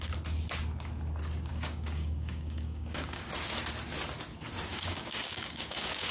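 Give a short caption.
Newspaper and blue painter's masking tape being peeled and pulled off a spray-painted stencil: irregular crinkling and rustling of paper, with tape tearing now and then.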